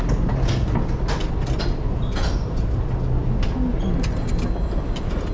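Immigration hall ambience: a steady low hum with many scattered sharp clicks and knocks, from the automated e-Channel gates and people passing through them.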